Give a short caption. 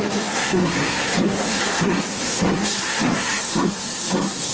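Steam locomotive working a train away from a standstill.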